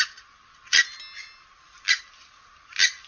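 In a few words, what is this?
swamphen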